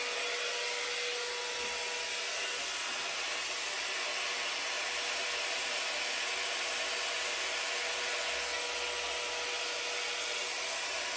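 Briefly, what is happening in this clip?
Handheld hairdryer running steadily: a constant rush of air with a steady motor whine, blowing wet fluid acrylic paint across the canvas.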